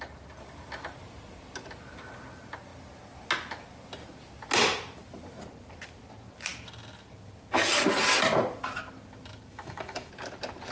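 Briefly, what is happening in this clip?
Small clicks and taps of plastic and metal parts being fitted back onto a Janome 2212 mechanical sewing machine as it is reassembled after cleaning.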